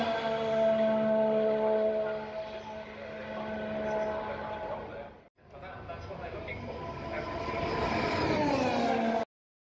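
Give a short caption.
Formula 1 cars' 1.6-litre turbocharged V6 hybrid engines passing on track, loud, their pitch dropping as they slow and shift down for a corner.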